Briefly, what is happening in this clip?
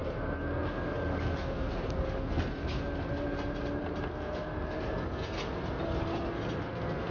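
Ride inside a moving city transit vehicle: a steady rolling rumble with whining tones that glide slowly up and down in pitch as it changes speed, and scattered light rattles.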